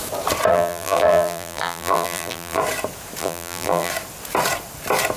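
Chef's knife cutting red bell pepper on a wooden cutting board: sharp, irregular knocks of the blade on the board, about two a second.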